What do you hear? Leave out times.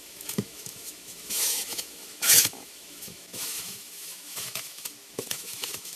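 A cardboard parcel being handled and opened.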